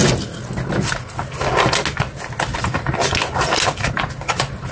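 Plastic tofu packaging crinkling and clicking as the tray is pulled out of its sleeve and handled: a string of scattered sharp crackles and clicks.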